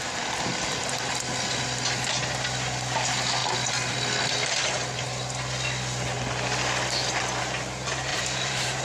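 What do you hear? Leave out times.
A John Deere 35 compact excavator's diesel engine running steadily as the machine tracks and swings, with scattered clanks and knocks of steel and rock.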